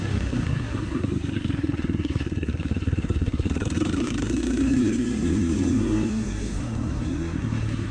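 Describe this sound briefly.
KTM 350 SX-F motocross bike's single-cylinder four-stroke engine under way, revving up and falling back again and again with the throttle. Short knocks and rattles from the bike over the rough track come in the later part.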